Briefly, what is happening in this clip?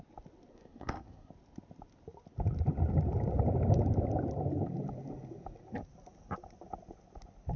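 Scuba diver breathing through a regulator underwater.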